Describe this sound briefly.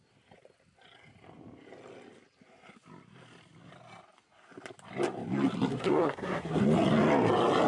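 Two tigers fighting, snarling and roaring.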